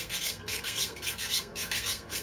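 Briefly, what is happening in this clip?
Filleting knife being honed on a sharpening steel.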